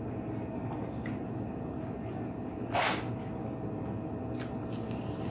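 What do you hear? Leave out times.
Eating with the hands: small wet clicks of fingers and mouth working on fried food.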